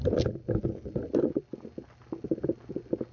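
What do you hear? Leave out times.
Handling noise from a phone camera being picked up and turned: irregular rubbing and knocking right on the microphone in two main bursts, over a steady low hum.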